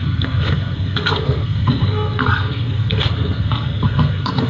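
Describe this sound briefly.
A hand kneading luchi dough in a ceramic plate: irregular soft taps and knocks of dough and fingers against the plate.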